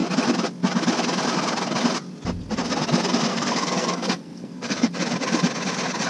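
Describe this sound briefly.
Japanese crosscut pull saw cutting across an oak board, stroke after stroke with short pauses between them, sawing kerfs along marked lines to about 3/8 inch deep.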